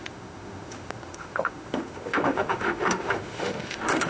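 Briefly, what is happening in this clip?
Socket ratchet clicking rapidly as it backs out the 5/16-inch bolts holding a starter solenoid to the inner fender.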